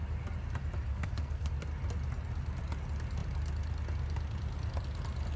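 Miniature ride-on train running along its track, heard from one of its open cars: a steady low rumble with scattered light clicks.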